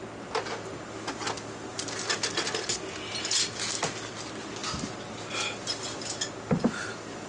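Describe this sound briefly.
Irregular metallic clinks and knocks of tools and plumbing parts being handled during a water heater hookup.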